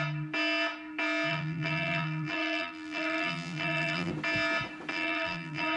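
Smartphone wake-up alarm beeping, a steady repeated tone about one and a half times a second. Under it the phone's vibration buzzes against the bed in one-second spells, starting just before the beeps.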